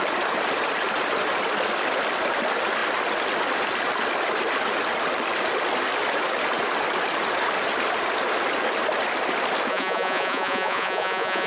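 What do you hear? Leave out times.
A rocky stream flowing over stones: a steady, even rush of water.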